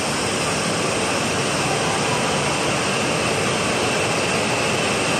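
H5 series Shinkansen train pulling into the station alongside the platform, a steady rushing noise of wheels on rail and air moving along the passing cars as it comes in to stop.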